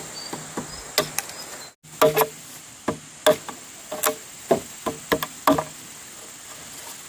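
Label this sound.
chopping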